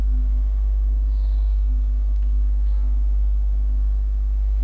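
Steady low electrical hum, a mains-type hum in the recording, with no other clear sound.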